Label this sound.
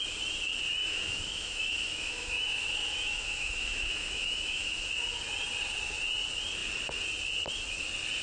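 frog chorus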